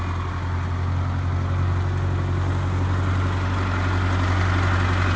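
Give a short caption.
Caterpillar 920 wheel loader's diesel engine running steadily as the loader drives.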